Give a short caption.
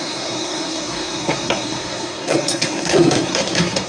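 Sewing machine sewing long basting stitches along a neckline facing: a steady hum.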